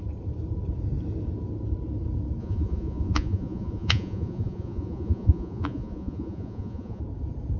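Plastic honey bottle clicking a few times as it is squeezed upside down over a mug of coffee, against a low steady rumble. The sharpest click comes near the end.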